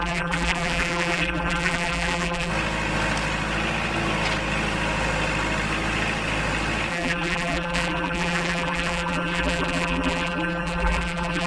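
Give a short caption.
An engine running steadily at an even speed.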